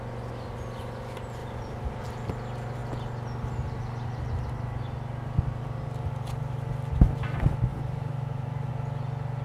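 A few irregular footsteps or knocks on the ground over a steady low hum.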